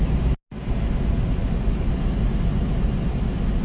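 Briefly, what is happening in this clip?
Steady, loud machinery drone with no change in speed, heaviest in the low end, with a few faint clinks of metal pump parts and bolts being handled.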